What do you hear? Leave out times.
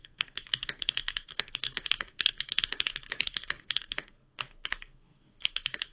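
Continuous typing on an SPV1 custom mechanical keyboard with lubed and filmed BSUN X linear switches in a polycarbonate plate, GMK keycaps, and the case force-broken with tape to damp hollowness. Quick keystrokes run in a dense stream with a few short pauses.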